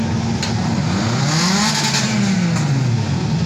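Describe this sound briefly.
A car engine running and being revved.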